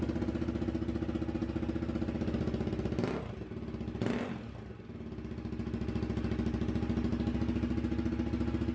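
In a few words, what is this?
motorcycle engine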